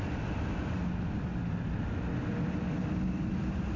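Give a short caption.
Yamaha YZF-R1M's crossplane inline-four engine running continuously, its note holding fairly steady and drifting up and down with the revs.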